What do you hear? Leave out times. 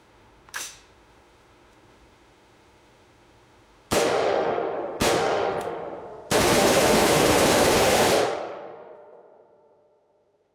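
Select-fire AR-pattern carbine firing on full auto.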